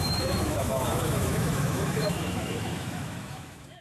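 Street background noise: indistinct chatter of a group of people mixed with passing traffic, fading out over the last second.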